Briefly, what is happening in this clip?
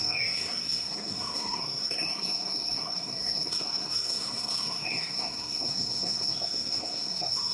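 Steady, high-pitched drone of an insect, one unbroken tone.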